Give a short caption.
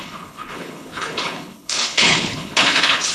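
Metal scraping and clanking as rusted structure in a squarebody truck cab is forced loose by hand, in rough bursts.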